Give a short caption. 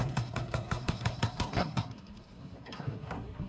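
Hydraulic breaker on a Caterpillar 320D excavator hammering concrete in a rapid, steady stream of blows, over the excavator's diesel engine under load.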